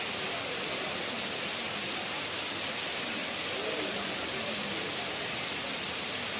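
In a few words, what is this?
ambient noise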